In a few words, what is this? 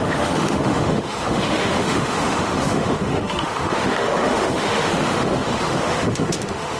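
wind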